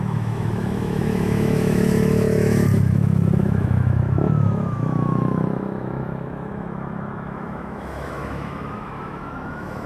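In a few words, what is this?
siren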